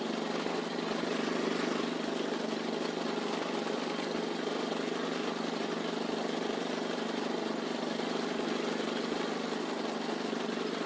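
Small engine of a walk-behind farm machine running steadily at an even speed as it works down a field.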